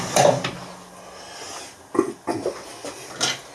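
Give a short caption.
Irregular metallic clinks and knocks as a bar end is set in a lathe's four-jaw chuck: the jaws are adjusted and the chuck is turned by hand to get the work running true.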